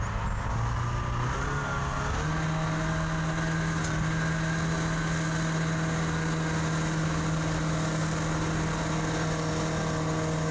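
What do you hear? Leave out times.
Pettibone PM245 wheel loader's engine running as the loader is driven on a test drive after its transmission was topped up with fluid.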